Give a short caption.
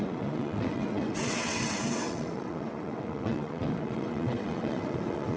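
ICE high-speed train rolling slowly past along the platform, its wheels clicking now and then over the rail joints over a steady rumble.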